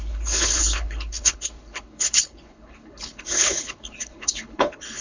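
Instant ramen noodles slurped from chopsticks in several airy bursts. Between the slurps come light clicks of chopsticks and spoons against ceramic bowls.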